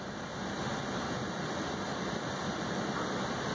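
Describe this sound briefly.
Steady rushing rumble of a subway train running along the track, heard from inside the passenger car.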